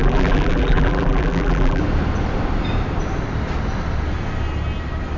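Steady low rumble of road traffic, slowly easing off toward the end.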